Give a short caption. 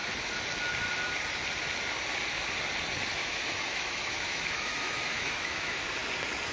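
Steady, even rushing noise of outdoor city ambience, the general roar of traffic on the surrounding roads, with no single event standing out.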